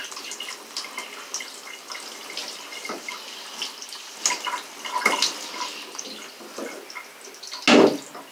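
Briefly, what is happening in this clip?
Handheld shower sprayer rinsing a small dog in a bathtub: a faint steady spray of water with dripping and scattered taps and splashes.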